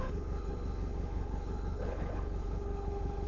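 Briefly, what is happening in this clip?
Forklift engine running as the forklift moves.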